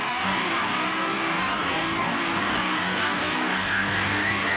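Four-wheeler ATV engine revving hard as its tyres spin through a mud hole, flinging mud and water, with a steady hiss of spray over the engine note. The engine whine climbs near the end.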